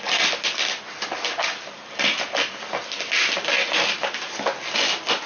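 Scissors snipping through a plastic courier packing bag, with the plastic crinkling and crackling in irregular bursts; the loudest crackle comes a little over three seconds in.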